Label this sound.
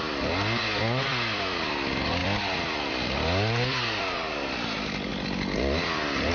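chainsaw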